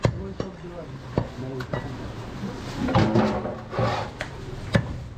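A heavy butcher's knife knocking against a wooden tree-stump chopping block while goat meat is cut and trimmed: about seven sharp knocks, irregularly spaced.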